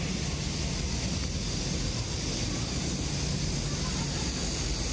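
Steady outdoor noise: an even low rumble with a hiss over it, unchanging throughout.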